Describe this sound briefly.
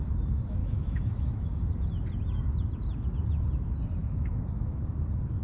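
Steady low rumble of wind on the microphone.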